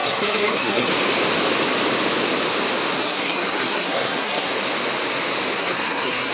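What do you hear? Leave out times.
Ocean surf washing onto the beach, a steady rushing that swells gently a couple of times.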